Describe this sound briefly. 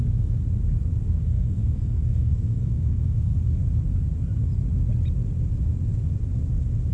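Wind buffeting an action camera's microphone: a steady low rumble, with a few faint sharp clicks over it.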